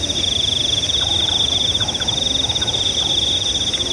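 Night insects trilling in a steady, high chorus of fast, even pulses, with a fainter second pitch above it.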